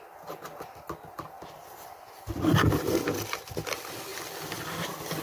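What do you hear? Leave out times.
Hands handling a cardboard box: a quick run of light taps and clicks on the cardboard.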